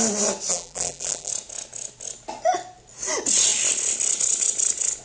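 A person's voice making silly non-word mouth noises for a hand puppet: sputtering, blowing sounds and short vocal squeaks that slide up and down, with a longer hissing blow about three and a half seconds in.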